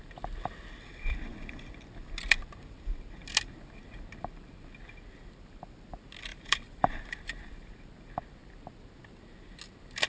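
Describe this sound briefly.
A few scattered clicks and light knocks, from a camouflage shotgun and gear being handled as the gun is raised.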